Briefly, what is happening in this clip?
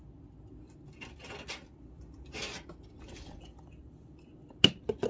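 Hand handling right at the phone's microphone: a few brief rustles and scrapes.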